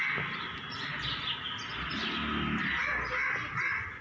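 A crow cawing in short runs of harsh calls, one just after the start and three in quick succession about three seconds in.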